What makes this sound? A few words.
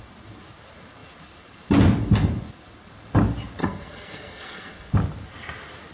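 knocks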